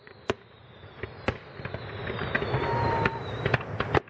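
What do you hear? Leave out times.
Fireworks display: scattered sharp bangs of shells bursting, with a faint high whistle that slowly falls.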